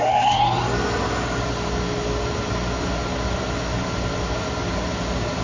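A 2 HP Harbor Freight dust collector with its stock 10-inch forward-vane impeller spinning up with a rising whine, then running steadily at full speed, loud enough to read about 74 dB on a meter. Near the end the sound dips and a fresh spin-up begins.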